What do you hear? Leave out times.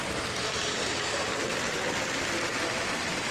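Steady background noise of a busy exhibition hall.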